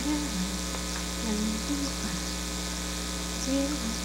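Steady electrical mains hum, with a few soft, short voice sounds gliding up and down and a single click just after the start.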